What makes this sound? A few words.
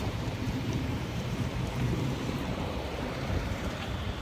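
road traffic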